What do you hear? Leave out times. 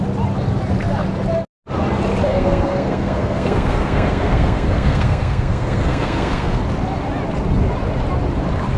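Shallow sea water washing at the shoreline, with wind buffeting the microphone.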